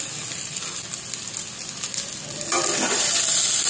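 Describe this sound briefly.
Egg-battered eggplants (tortang talong) sizzling in a nonstick frying pan. The hiss swells a few times as a fork lifts and turns them, with a handful of light taps of the fork against the pan.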